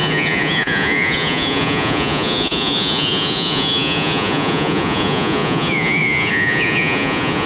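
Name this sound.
bird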